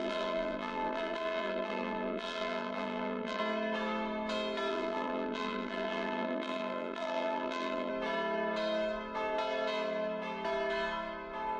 Bells of St. Joseph church, Kraków, Poland - (742) Bells of St. Joseph church
Recording of bells of Saint Joseph church at noon on Easter Monday.
Recorded with Tascam DR100 MK3
województwo małopolskie, Polska, 5 April 2021, 12:00